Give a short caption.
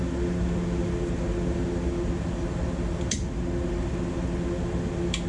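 Steady mechanical hum, with a few sharp clicks as the clamps of a battery load tester are handled and clipped onto a boat battery's terminals.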